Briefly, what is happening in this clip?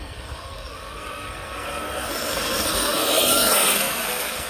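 Large-scale MCD W5 RC car with a brushless electric motor speeding past.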